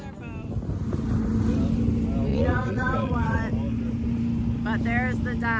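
Small boat's motor running at a steady pitch while under way, with indistinct voices over it.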